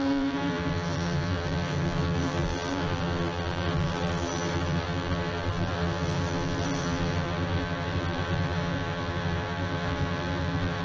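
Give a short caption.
Zeta Science FX-79 flying wing's electric motor and pusher propeller running steadily in flight, with wind rushing over the onboard camera.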